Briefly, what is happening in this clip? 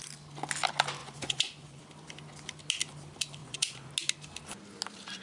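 Irregular metallic clicks, taps and clinks of a screwdriver and small loose parts and screws while an old table fan's switch box and motor are taken apart, over a low steady hum.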